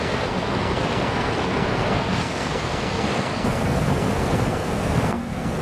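A little waterfall and its rapids: river water pouring over a low rock ledge and rushing over rocks, a loud, steady rush.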